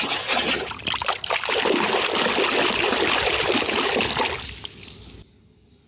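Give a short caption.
Water splashing and sloshing in a tub as a hand scrubs a mud-covered plastic toy lion.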